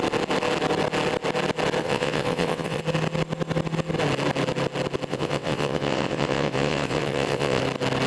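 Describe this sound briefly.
Motorcycle engine running at road speed through curves, its note stepping up and down a few times as the throttle changes, over a steady rush of wind and road noise.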